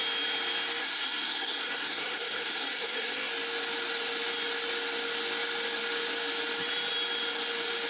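Car vacuum running steadily through its hose, a high hum over a strong rushing hiss, as it sucks sand out of the car's seat creases.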